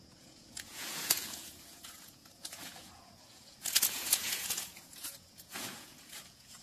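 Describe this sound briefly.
Irregular rustling, crinkling and handling noises, some louder and clustered.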